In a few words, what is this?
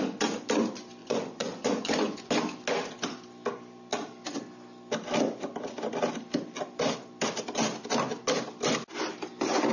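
frost scraping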